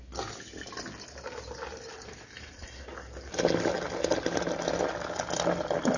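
Steaming hot water poured in a stream from a soot-blackened kettle into a brass teapot, splashing into the pot. It becomes clearly louder about three seconds in.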